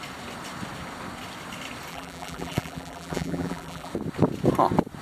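A steady outdoor rush of wind on the microphone with distant traffic. In the second half there are a few soft knocks, and a muttered "huh" comes near the end.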